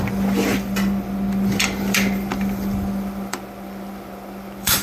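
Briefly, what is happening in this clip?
Irregular metallic clicks, taps and a few louder knocks from hand tools and parts being handled at the front of a Dodge 318 V8 while a part of the timing set is fitted.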